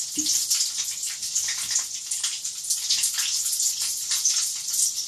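Breaded chicken drumsticks frying in hot sunflower oil in a pan: a steady sizzle of many small, high-pitched crackles.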